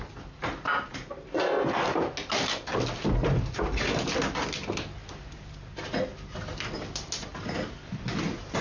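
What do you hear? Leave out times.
A woman sobbing in irregular gasps and whimpers, with a few knocks.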